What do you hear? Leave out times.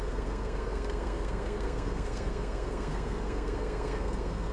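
Steady wind buffeting the microphone on an open boat at sea.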